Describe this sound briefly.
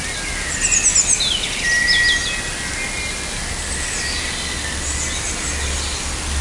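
Spring woodland birdsong: several birds singing short chirping and trilling phrases at once, over a steady low rumble.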